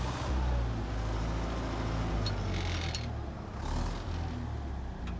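Universal U650 tractor's diesel engine running steadily under load as it pulls a disc harrow through stubble, with the harrow's steel frame and discs rattling and clanking over the soil.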